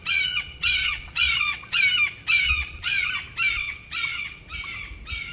Soundscapes > Nature
Red shoulder hawks, turkeys, breezes 08/13/2022
Red shoulder hawks, turkeys, breezes
farmland, breeze, turkey, field-recording